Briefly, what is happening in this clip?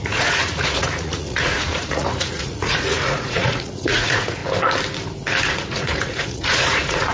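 A hand squishing and working soft butter, sugar and eggs together in a bowl for sablé dough.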